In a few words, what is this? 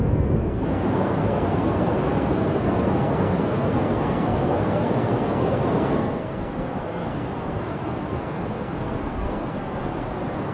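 rushing water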